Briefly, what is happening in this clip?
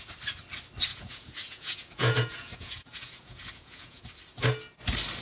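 Salted kanpyo (dried gourd strips) being rubbed and squeezed by hand in a stainless steel bowl: wet rustling and squishing.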